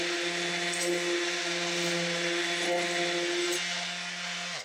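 DeWalt random orbital sander running with a steady hum and grind as its disc sands the square corner of a luxury vinyl floor plank round. It stops shortly before the end.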